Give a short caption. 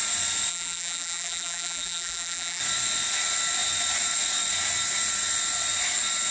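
Electric shaver running steadily against a man's face, a high, even motor whine as it cuts his beard stubble.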